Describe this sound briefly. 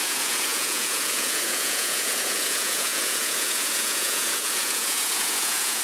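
A small waterfall on a mountain stream, white water pouring over rock in a steady rush.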